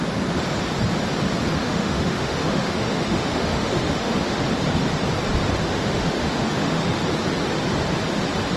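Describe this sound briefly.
Steady rushing of a river flowing over rocks.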